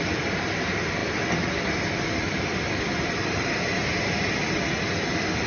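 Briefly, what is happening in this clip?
ZJ-2500 container sterilizing machine running with a steady mechanical noise and a few faint steady tones.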